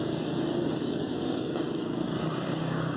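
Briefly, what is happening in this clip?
Motorcycle engine of a motorized tricycle running under way, heard from its sidecar, the pitch dropping and climbing again several times with throttle and gear changes, over steady road noise.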